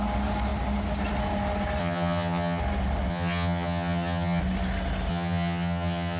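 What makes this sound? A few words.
freight train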